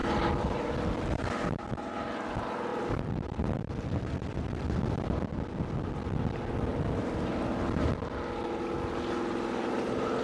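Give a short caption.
A boat engine drones steadily.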